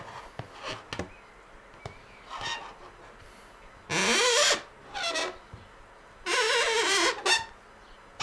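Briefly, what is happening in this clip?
Inflated latex balloon being handled and written on with a marker pen: irregular short squeaks and rubs of pen tip and fingers on the rubber.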